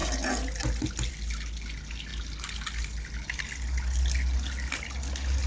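Eggs cracked against the rim of a plastic bowl, a cluster of sharp clicks and taps about half a second in, with a few lighter taps later. Water trickles steadily from a garden pond fountain throughout.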